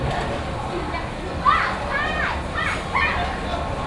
蔡家沙茶羊肉, Datong Dist., Taipei City - Outside the restaurant
Outside the restaurant, Traffic sound, Wash the dishes